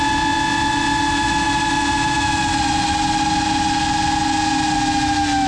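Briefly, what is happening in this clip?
Brushless motors of a 5-inch FPV quadcopter whining at a steady high pitch over a rush of wind, as heard from the GoPro on the drone.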